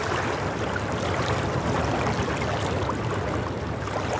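Steady river ambience: the rushing of moving water on the river, with no distinct events.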